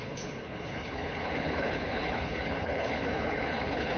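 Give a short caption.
Diesel railcar running along the line, heard from inside the cabin.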